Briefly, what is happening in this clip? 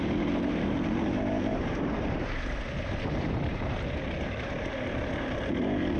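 Enduro dirt bike engine heard from on the bike while it is ridden over a rough forest track, its revs rising and falling constantly with the throttle.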